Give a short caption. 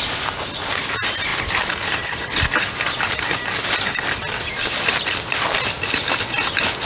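Kwik Edge hand edger's blade scraping and crunching through dirt and mulch as it is pulled along a flower-bed edge, in a run of short scratchy strokes.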